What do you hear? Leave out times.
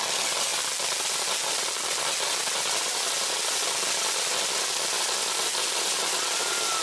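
Tezutsu hanabi, a hand-held bamboo-tube firework, spraying a fountain of sparks.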